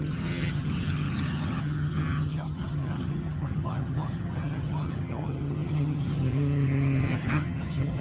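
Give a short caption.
Several motocross bike engines revving up and down as the bikes race around the track, the pitch rising and falling over and over.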